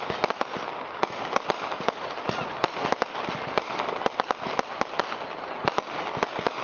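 Fireworks display: a rapid, irregular string of sharp bangs, several a second, from aerial shells bursting, over continuous crackling.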